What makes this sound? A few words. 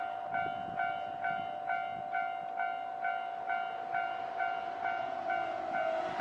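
crossing bell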